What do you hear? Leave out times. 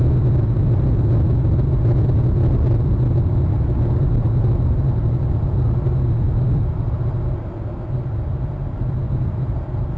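Wind buffeting an outdoor microphone.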